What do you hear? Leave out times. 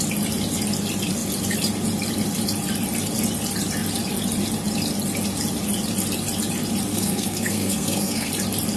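Reef aquarium water circulating, with a steady trickle and many small drips and splashes over a steady low hum.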